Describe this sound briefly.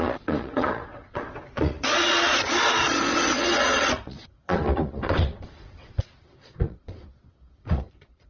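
Clear plastic film pulled off a roll and stretched over a panel, in several loud bursts of rapid crackling rasp, with scattered knocks of handling between them.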